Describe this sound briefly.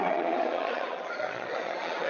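Indistinct voices of people talking among a crowd of onlookers, echoing in a large indoor hall.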